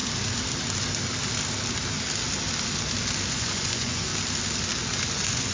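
Oil sizzling steadily in a frying pan of fried chicken wings and sautéed garlic, shallots and peppers, with faint scattered crackles.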